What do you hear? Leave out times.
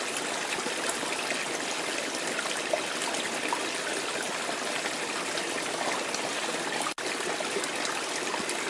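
Steady trickling, babbling water like a small stream.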